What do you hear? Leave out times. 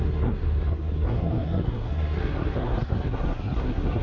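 Motorcycle engine running on the move, with wind noise on the microphone.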